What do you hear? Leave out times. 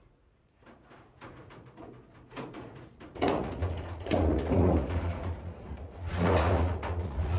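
A thin sheet of copper being bent and handled over a wooden block on a plank floor: the sheet flexes and rattles, with knocks against the wood.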